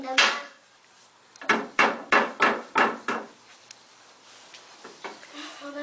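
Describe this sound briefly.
Hammer blows on the unfinished pine slats of a wooden bunk-bed frame, struck in runs.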